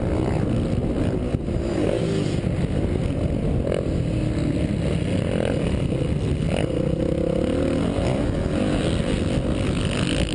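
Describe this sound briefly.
Dirt bike engine, heard close up from the rider's own bike, running loud and revving up and down as it is ridden hard around a motocross track, its pitch rising and falling with the throttle and gear changes.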